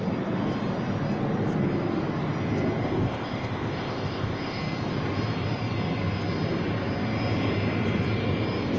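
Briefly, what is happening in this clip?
The two GE CF34-8E turbofans of an Embraer 175 at takeoff thrust.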